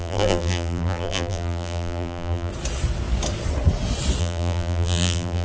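A slow-moving ride over cracked asphalt: a steady low rumble of motor and wheels, with a couple of sharp knocks, about half a second and three and a half seconds in, and a few brief bursts of hiss.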